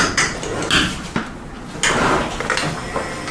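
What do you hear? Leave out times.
Claw machine: its metal claw clicking and clacking against the clear plastic candy boxes as it comes down among them, a string of about eight sharp, separate knocks.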